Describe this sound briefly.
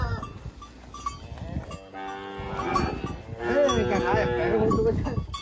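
Gyr cattle calling: several long, overlapping moos and bawls in three bouts, with short gaps between.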